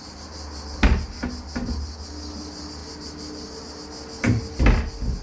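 Kitchen cabinet doors being opened and shut: a few short knocks and thuds, the loudest about half a second in and two more near the end.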